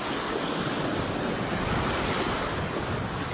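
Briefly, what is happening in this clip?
Small waves breaking and washing up a rocky, sandy shoreline, a steady rush of surf, with wind buffeting the microphone.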